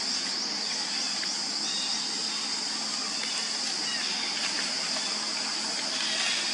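Steady high-pitched drone of insects, with faint short chirps and ticks over it. Near the end a brief, louder squeal falls in pitch.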